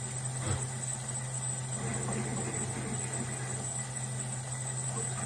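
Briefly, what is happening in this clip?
Drill press running, with a steady motor hum, as a 9/32-inch drill bit cuts a shallow rim recess into the head of a brass cartridge case.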